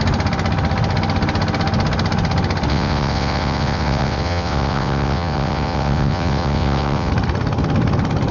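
A boat engine running steadily with a fast, even knocking beat.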